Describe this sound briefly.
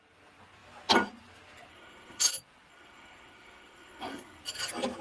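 Steel parts knocking and clinking together as a lathe's wedge-type quick-change tool post is taken off and a wrench is handled and set down on the cross slide: about six separate knocks.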